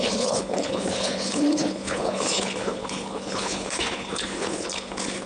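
Mouth sounds of people eating pork thukpa noodle soup, with many short clicks and scrapes of bowls and utensils, over a steady low hum.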